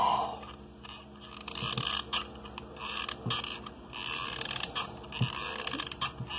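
Soft scraping and rustling handling noises with a few light clicks, from tumbled stones and a hot glue gun being worked on a tabletop.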